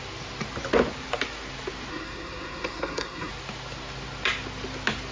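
Plastic socket-set case being shut and latched: a sharp click about a second in, a few lighter ticks, then two more sharp clicks near the end, over the steady hum of a fan.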